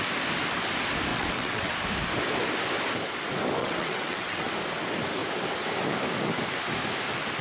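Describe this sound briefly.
Surf breaking and washing on a sandy beach, with wind buffeting the microphone.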